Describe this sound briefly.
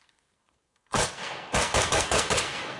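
Micro Draco AK pistol in 7.62x39 firing semi-automatic.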